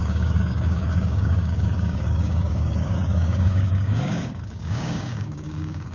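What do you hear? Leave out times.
Supercharged LS V8 engine of a VL Commodore running loud and steady at low revs.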